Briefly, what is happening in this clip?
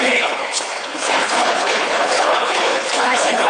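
Players' voices chattering in an echoing gym, with a few sharp slaps of volleyballs being hit or bouncing on the floor.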